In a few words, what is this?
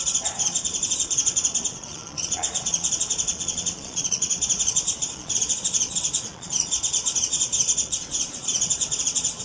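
white-eye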